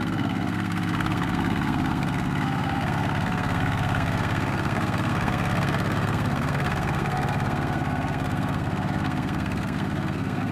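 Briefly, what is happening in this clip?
Two-wheel walking tractor's single-cylinder diesel engine running steadily under load as it pulls a trailer of rice sacks through the paddy and deep mud.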